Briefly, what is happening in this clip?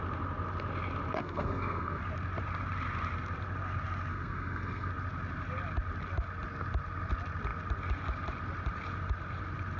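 Prescribed fire burning through pine-flatwoods undergrowth: sharp pops and cracks over a steady drone.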